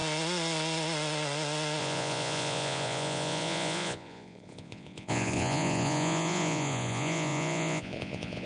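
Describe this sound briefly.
Stihl chainsaw cutting into the trunk of a Douglas fir at full throttle, its engine pitch sagging and recovering under load.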